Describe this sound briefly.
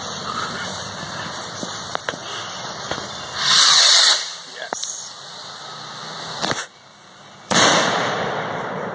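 A large firecracker set off in a dirt pile.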